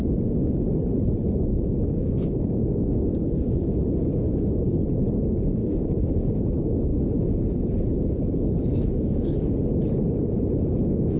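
Steady low rumble of wind buffeting the microphone on a boat under way, with a few faint ticks.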